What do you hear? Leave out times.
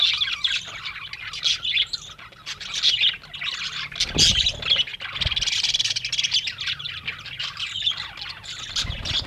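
Budgerigars chirping in an aviary.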